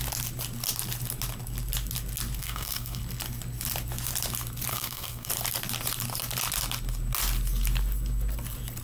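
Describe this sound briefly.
Plastic snack pouch crinkling and crackling as it is handled and worked open, in irregular bursts.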